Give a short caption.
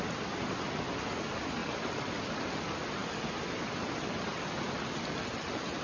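Heavy rain falling steadily, an even hiss with no break or change.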